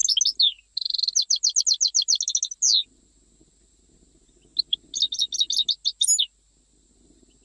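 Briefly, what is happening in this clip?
A Jijel-type European goldfinch singing.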